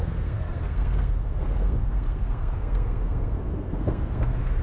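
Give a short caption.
Toyota FJ Cruiser's 4.0-litre V6 engine running steadily under load while driving through deep sand, with scattered knocks and rattles from the vehicle over the rough track.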